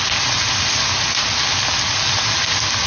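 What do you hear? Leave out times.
Sliced onions and garlic frying in coconut oil in a wok: a steady sizzle with a few sharp crackles and pops.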